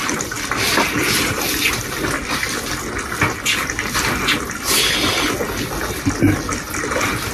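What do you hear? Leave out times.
Water splashing in several short bursts.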